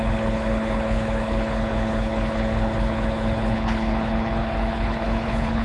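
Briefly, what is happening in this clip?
Diesel engine of a 22 m aerial platform truck running steadily to drive the hydraulics as the boom lifts the basket: a continuous humming drone with a low, fast pulse.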